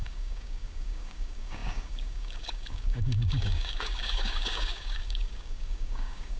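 A hooked carp thrashing in the shallows, splashing and sloshing as it is landed by hand, the splashing heaviest from about two and a half to five and a half seconds in. A short low grunt about three seconds in is the loudest moment.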